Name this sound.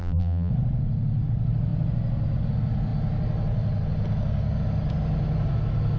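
truck engine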